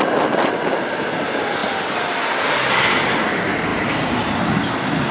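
Tram running along its tracks, heard from aboard: a steady rolling rumble and hiss of wheels on rails, with a few light clicks near the start.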